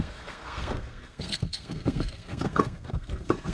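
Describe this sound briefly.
Cardboard boxes and plastic storage bins being shifted and rummaged through by hand: repeated rustling, scraping and dull thunks.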